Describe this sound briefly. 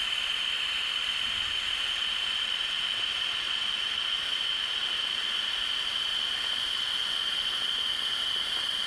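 TIG welding arc from a Sherman DigiMIG 200 inverter welder in lift-TIG mode, burning steadily along a steel seam without filler rod: a constant hiss with a steady high whine.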